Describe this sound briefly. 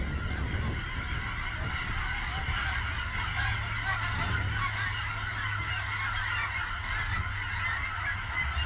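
A large flock of sandhill cranes calling together in a dense, continuous chorus: deep rolling calls of adults mixed with the high whistles of the young colts, over a low steady rumble.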